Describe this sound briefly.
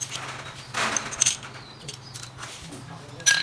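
Light metallic clinks and clicks of small engine parts and tools being handled as the camshaft bearing caps are fitted onto a Suzuki K6A cylinder head, with a few sharper clinks. A steady low hum sits underneath.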